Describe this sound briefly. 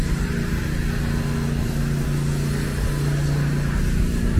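Steady low outdoor rumble with a faint low hum that comes and goes.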